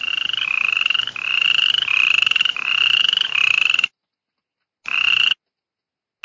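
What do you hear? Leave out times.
A frog calling.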